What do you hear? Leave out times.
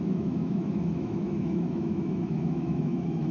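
Steady machine hum in a workshop.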